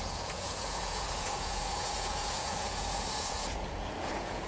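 Charter fishing boat under way: a steady engine hum under the rushing hiss of the wake and wind. About three and a half seconds in, the hiss drops abruptly to a quieter wash of water and engine.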